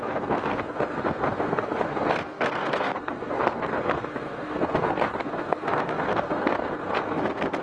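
A passenger train running at speed, heard from inside the carriage: a steady rumble and rush of wheels on rails, with many small rattles and knocks.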